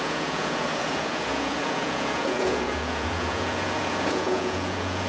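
Diesel concrete mixer pump running after its pumping is switched on: a loud, steady mechanical noise with a low hum and two knocks about two seconds apart.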